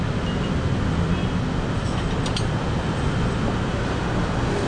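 Steady noisy street-stall background din, with a few short clicks about halfway through.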